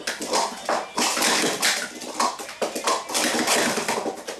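Hard plastic sport-stacking cups clattering in a rapid run of sharp clicks as they are stacked up and brought down on a stack mat, part of a sport-stacking cycle.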